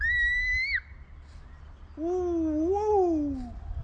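A young child on a tire swing lets out a high-pitched squeal lasting about a second, then, about two seconds in, a lower, drawn-out wordless voice follows that rises and falls in pitch.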